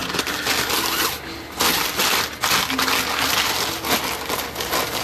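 Plastic bread bag crinkling and rustling as a hand reaches in and pulls out slices of bread, in faint, uneven rustles that are loudest about two seconds in.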